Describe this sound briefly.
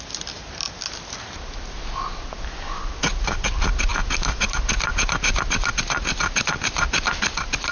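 Knife blade shaving curls down a wooden stick to make a feather stick.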